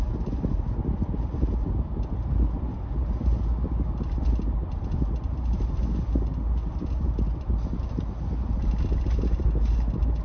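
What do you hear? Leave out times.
Steady low rumble of road and engine noise inside a moving Jeep Wrangler's cabin.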